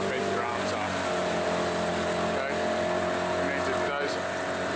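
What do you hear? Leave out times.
Motorboat engine running steadily.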